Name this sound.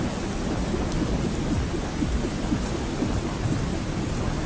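thunderstorm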